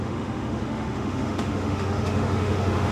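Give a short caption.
CrossCountry diesel passenger train pulling out: its diesel engines run up and grow louder as it gets under way.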